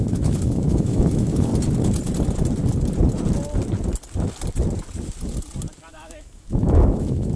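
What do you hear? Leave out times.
Wind rushing over the microphone with the rattle of a bike and its tyres running down a leaf-covered dirt trail at speed.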